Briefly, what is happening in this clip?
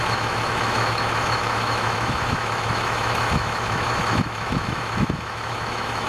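International DT466 inline-six turbo diesel engine idling steadily.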